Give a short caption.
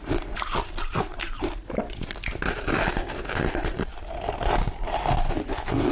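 Close-miked biting and chewing of frozen foam ice.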